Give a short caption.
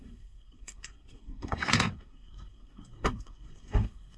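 Rustling, light knocks and clicks as things are handled and moved about inside a small wooden camper shell.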